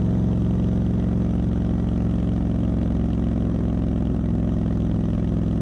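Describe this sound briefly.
Triumph Scrambler 1200 XC's 1200 cc parallel-twin engine running at steady cruising revs under the rider.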